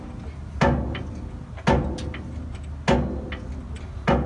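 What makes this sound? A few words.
metal knocks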